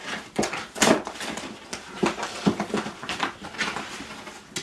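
Cardboard mailer being pulled open by hand: irregular rustling, crackling and tearing of card and paper, with the sharpest crackle about a second in.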